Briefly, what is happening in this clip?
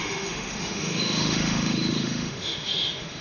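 Busy street background.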